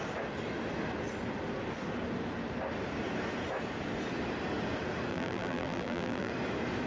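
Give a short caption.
Double-stack intermodal train of container well cars rolling past: a steady, loud rumble of steel wheels on rail.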